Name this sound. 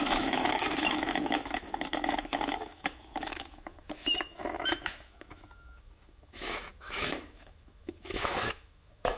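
coffee grinder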